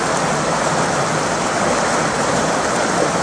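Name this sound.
river water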